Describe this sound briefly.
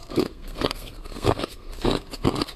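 Crushed ice being crunched between the teeth, close to a clip-on microphone.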